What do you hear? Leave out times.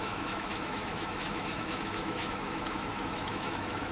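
Sliced garlic and chilli sizzling steadily in hot oil in a wok, with faint crackles and a low steady hum underneath.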